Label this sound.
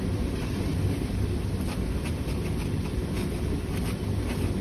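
spatula scraping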